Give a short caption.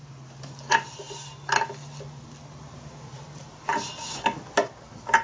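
Light metallic clinks and knocks of tools and parts being handled on a workbench.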